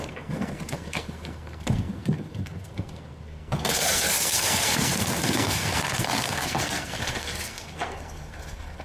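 Excavator demolishing a brick and timber building: cracking and knocking of wood and brick, with two sharp impacts about one and a half seconds in. From about three and a half seconds in comes a long loud crash of debris falling, which dies away over the next few seconds, over the low steady drone of the excavator's engine.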